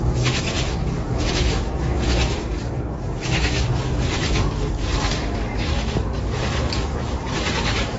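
Hands scrubbing a dish towel, fabric rubbing on fabric with dish detergent and no water, in faint repeated rustling strokes about two a second.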